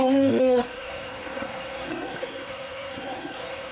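A single hooting "ooh" voiced on one steady pitch for under a second at the start, followed by a few faint, short voice sounds.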